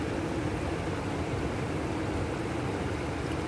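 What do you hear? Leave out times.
Steady low rushing noise of a fast-flowing, flood-swollen river, with wind on the microphone.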